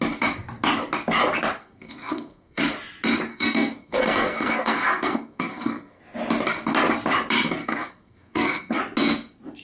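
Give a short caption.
Metal spoon stirring a thick chili-paste sauce in a bowl, clinking and scraping against its sides in uneven bouts with short pauses.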